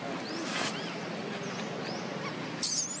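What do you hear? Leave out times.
Outdoor ambience.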